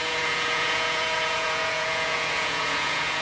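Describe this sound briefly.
A loud, steady mechanical drone carrying a whine of several steady tones.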